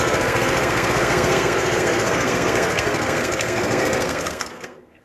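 Predator 212cc single-cylinder engine running steadily on a homemade buggy's belt drive, then winding down and stopping about four and a half seconds in. The slipping drive belt is overheating to the point of smoking.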